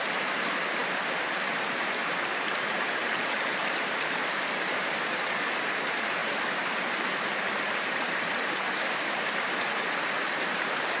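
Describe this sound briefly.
Shallow river rushing over rocks in small rapids: a steady, even rush of water with no breaks.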